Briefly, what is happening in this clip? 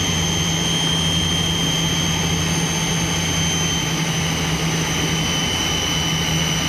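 Cabin noise of a Tupolev Tu-134B-3 airliner in flight: its two rear-mounted Soloviev D-30 turbofans running steadily, with a high whine that shifts slightly in pitch a few times and a low pulsing hum underneath.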